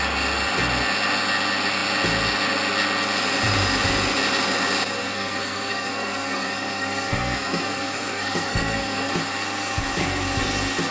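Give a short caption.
Drill press spinning a buffing wheel while a curved metal part is pressed against it.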